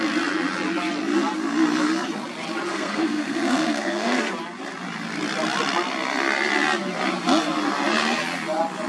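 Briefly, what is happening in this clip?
Motocross bikes running on the track, their engine pitch rising and falling, with voices mixed in throughout.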